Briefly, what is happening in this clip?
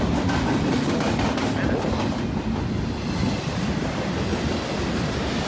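A BNSF manifest freight train's hopper and tank cars rolling past on the near track: a loud, steady rumble of steel wheels on rail, with clickety-clack of the wheels clicking over the rail joints throughout.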